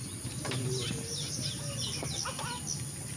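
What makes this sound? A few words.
bird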